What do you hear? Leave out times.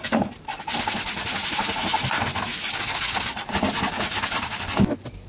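A cloth rubbing and scrubbing over the hard plastic back cover of an old portable TV: a steady scratchy wiping, broken by short pauses and a few knocks as the cover is handled.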